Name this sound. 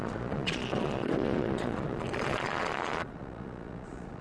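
tennis rally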